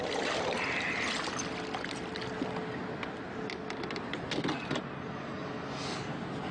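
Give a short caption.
A muskie splashing and thrashing beside a boat as it is landed in a net.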